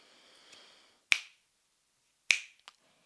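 Finger snaps keeping a slow breath count: two sharp snaps a little over a second apart, the second followed by a faint extra click. Before them, a faint airy hiss of breath let out through one nostril fades away during alternate-nostril breathing.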